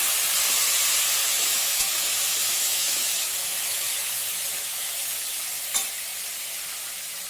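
Chopped citron pieces sizzling in hot sesame oil in a pressure cooker as a metal spoon stirs them. The sizzle fades gradually, with a light click of the spoon against the pan about two seconds in and a louder knock about six seconds in.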